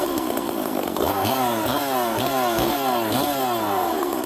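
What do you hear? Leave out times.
Stihl 038 two-stroke chainsaw, still cold, revving in repeated quick throttle blips with short stretches of idle between.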